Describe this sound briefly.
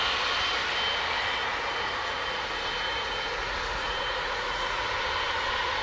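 Boeing 777 jet engines running at low taxi power, a steady rush with a thin high whine, growing louder as the airliner nears.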